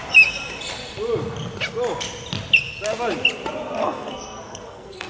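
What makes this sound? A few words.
badminton racket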